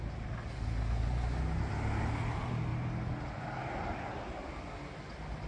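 Vintage London bus engine running under load, its low rumble growing louder about a second in and then easing off. A horn toots right at the end.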